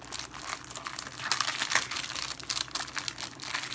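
Plastic bag of Red Vines licorice crinkling and rustling in irregular crackles as it is handled and opened by hand.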